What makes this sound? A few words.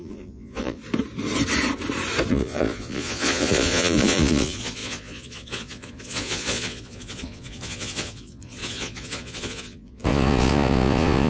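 handling noise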